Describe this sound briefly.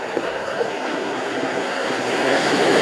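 Ocean surf washing in.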